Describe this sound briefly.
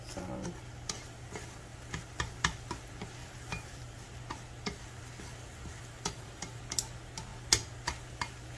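Wooden chopsticks scraping and tapping against a nonstick frying pan as eggs are broken up and scrambled.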